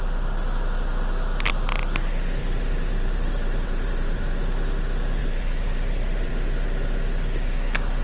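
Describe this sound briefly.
Heuliez GX 127 city bus's diesel engine running steadily at a constant pitch.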